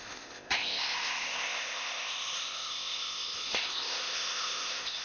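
Angle grinder grinding a forged steel door handle held in a vise: a steady whine over a harsh grinding noise that starts suddenly about half a second in.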